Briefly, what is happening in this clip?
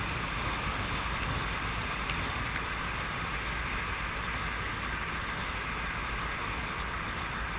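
A car driving along a country lane: steady engine and tyre noise that stays even throughout.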